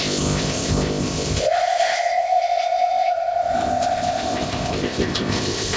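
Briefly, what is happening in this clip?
Czech-built 1950 steam locomotive working.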